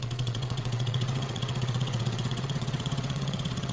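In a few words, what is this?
mower engine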